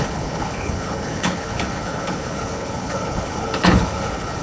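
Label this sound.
clicks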